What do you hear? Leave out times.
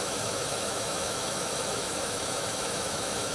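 Gas camp stove burner running steadily at full flame, heating a mess tin of water that is coming up to a boil.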